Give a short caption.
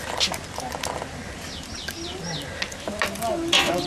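Plastic cooking-oil bottle being handled at its cap: a few sharp plastic clicks and crackles.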